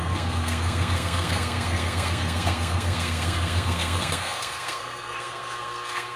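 A motor running with a steady low hum, which stops about four and a half seconds in.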